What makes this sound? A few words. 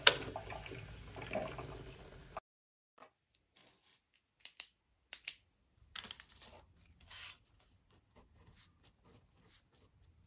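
water boiler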